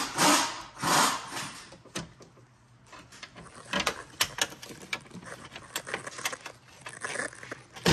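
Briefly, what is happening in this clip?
Scattered sharp clicks and rustling: the plastic clips and wiring harness inside a car door being handled and pushed into place.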